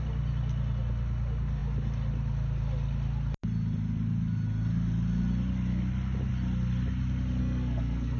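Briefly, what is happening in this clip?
Diesel engines of dump trucks and a small Komatsu bulldozer running at work, their pitch rising and falling as the machines move and the truck beds tip.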